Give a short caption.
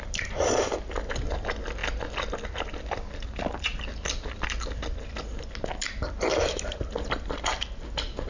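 A person close to the microphone, slurping and chewing wide, flat noodles coated in chili oil.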